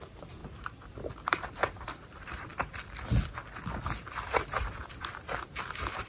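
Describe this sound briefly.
Guinea pigs crunching dry pellets.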